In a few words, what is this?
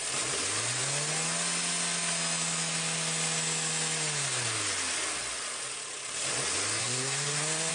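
car engine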